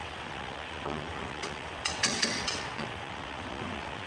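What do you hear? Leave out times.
Minced aromatics (shallot, garlic, lemongrass, chili) sizzling in oil in a frying pan.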